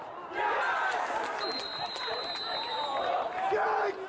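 A referee's whistle blown in one long steady blast of nearly two seconds, starting about one and a half seconds in, over excited shouting from the touchline. With seconds left and the home side one goal up, it is the full-time whistle.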